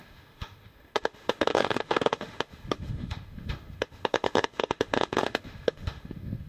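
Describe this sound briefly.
Daytime aerial fireworks shells bursting in rapid strings of bangs and crackles.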